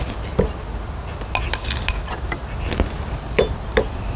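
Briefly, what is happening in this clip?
Wooden spoon and small ceramic sauce bowls clinking and tapping as dipping sauce is spooned out: about eight light, scattered clinks over a low steady rumble.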